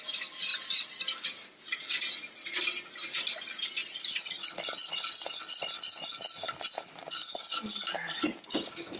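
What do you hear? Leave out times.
Wire whisk stirring a thin milky soup mixture in a stainless steel saucepan, its wires ticking and scraping rapidly against the pan, with two short pauses. The mix is being cooked until it thickens.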